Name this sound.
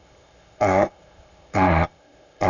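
desoldering gun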